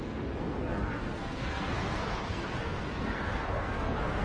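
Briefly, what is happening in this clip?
Steady rush of surf breaking and washing around, with wind buffeting the microphone into a low rumble.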